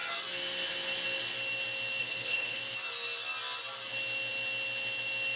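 Table saw running with a steady whine as a crosscut sled carries a glued-up maple panel through the blade. The blade cutting through the wood adds a rougher, noisier sound three times: briefly at the start, about three seconds in, and again at the end.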